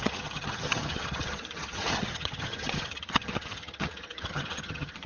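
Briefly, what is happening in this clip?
Bicycle riding along a dirt forest trail: a steady noise of tyres rolling on dirt, with frequent small clicks and rattles from bumps.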